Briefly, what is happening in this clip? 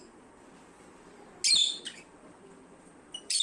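Lutino peach-faced lovebirds chirping.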